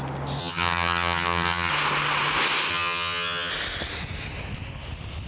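The fuse of a Lupo 26 Italian firecracker is lit with a sharp click about half a second in, then hisses loudly as it burns and throws sparks, thinning out over the next few seconds. A steady low hum runs underneath.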